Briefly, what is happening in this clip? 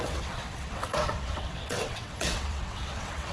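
Spatula scraping and knocking against a metal wok as noodles and vegetables are tossed in a stir-fry, with a faint sizzle and a low hum underneath.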